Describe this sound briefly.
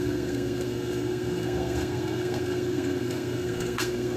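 Plastic access covers on the underside of an LG XNOTE R510 laptop being handled and lifted off.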